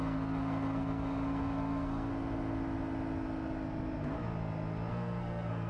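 Motorcycle engine running steadily under way at road speed, with wind rushing past. About three and a half seconds in, the engine note briefly breaks and settles at a new pitch, as with a gear change.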